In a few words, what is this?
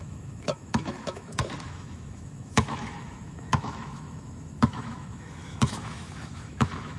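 basketball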